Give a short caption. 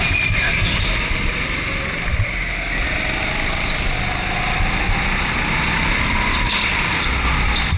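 Go-kart running at speed on an indoor track, its pitch rising and falling over and over as it accelerates down the straights and slows into the corners, with a few sharp knocks.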